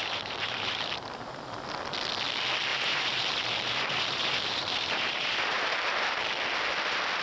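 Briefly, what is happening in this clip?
Wind rushing and buffeting over a handheld action camera's microphone in paraglider flight.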